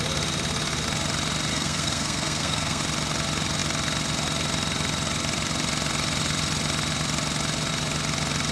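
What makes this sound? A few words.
fire engine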